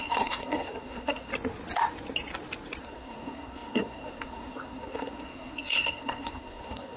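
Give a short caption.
A metal spoon clinking and scraping against a drinking glass, mixed with crunchy chewing of a crumbly food.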